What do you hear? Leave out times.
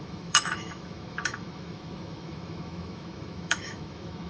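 Metal spoon clinking against ceramic bowls while spring onions are scooped and sprinkled onto soup.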